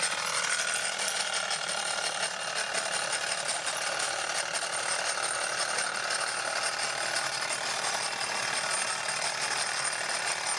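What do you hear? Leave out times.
Wilesco D415 model steam tractor running under steam and driving across paving slabs, its engine and metal wheels making a steady, busy rattling vibration. The owner thinks the rattle comes from a drive wheel.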